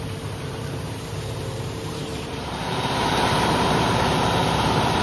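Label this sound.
concrete mixer truck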